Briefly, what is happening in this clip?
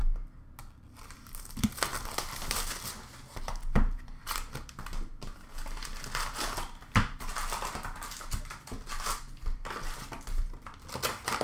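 Plastic wrapping of Upper Deck hockey card boxes and packs being torn open and crinkled by hand, with repeated irregular bursts of tearing and rustling.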